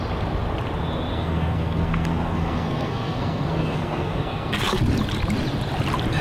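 Steady rush of flowing creek water around a wading angler; about four and a half seconds in, a short burst of splashing as a hooked brown trout thrashes at the surface and is grabbed by hand.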